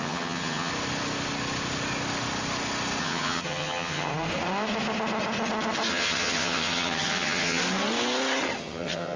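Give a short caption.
A Mitsubishi Lancer Evolution's turbocharged four-cylinder engine on a hard drag-strip run.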